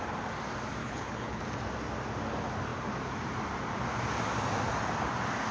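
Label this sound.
road traffic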